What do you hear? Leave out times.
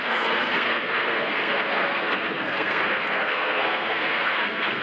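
Jet noise from a formation of BAE Hawk T1 jet trainers with Rolls-Royce Turbomeca Adour turbofans flying an aerobatic display: a loud, steady rush with no clear tone.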